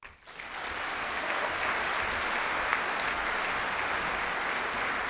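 Audience applauding, starting a moment in, building over about a second and then holding steady.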